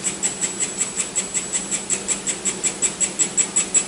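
3D printing pen's filament feed motor running as it extrudes ABS plastic: a fast, even ticking of about six clicks a second over a faint high whine.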